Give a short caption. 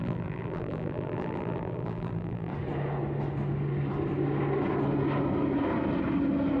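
ATR 72-600 turboprop climbing out overhead: the steady humming drone of its two Pratt & Whitney PW127 engines and six-bladed propellers.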